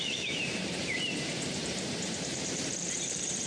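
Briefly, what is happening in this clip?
Steady rushing of a shallow stream over stones, with birds chirping on and off throughout.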